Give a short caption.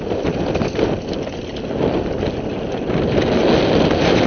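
2006 Mongoose Black Diamond mountain bike descending a dirt trail: tyres rolling over dirt and stones.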